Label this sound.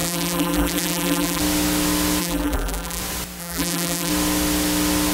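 electrical hum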